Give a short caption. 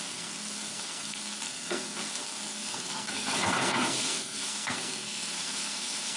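Sliced top shell sea snail and mushrooms sizzling in a small iron wok over a gas flame as they are stir-fried with chopsticks. The sizzle swells briefly a few times as the food is turned, with a few sharp clicks in between.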